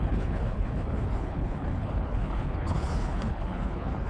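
Lexus LS500's electric power trunk lid closing on its motor, with a few light clicks about three seconds in as it comes down to the latch, over a steady low rumble.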